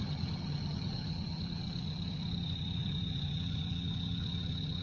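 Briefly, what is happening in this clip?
Mahindra Roxor's turbo-diesel four-cylinder engine running steadily at low revs while driving off-road.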